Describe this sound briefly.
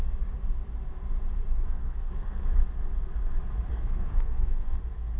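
Vehicle engine running with a steady low rumble, heard from inside the cab while driving slowly.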